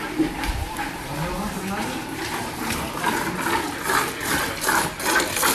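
Milk squirting into a metal pail as a Holstein cow is hand-milked, a run of quick, short squirts in the second half.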